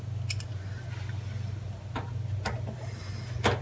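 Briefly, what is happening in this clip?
Scattered small clicks and metallic taps as a new oven temperature probe, its wire connector and a screwdriver are worked against the sheet-metal back of an electric range.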